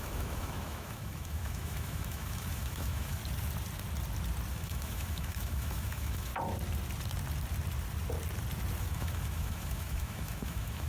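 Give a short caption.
Steady rain falling onto a small garden pond, drops striking the water.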